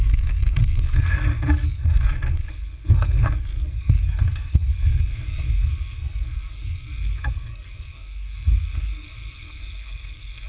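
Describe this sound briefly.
Smaragd keelboat under sail, with a heavy low rumble of wind and water that rises and falls, and scattered knocks from crew working in the cockpit.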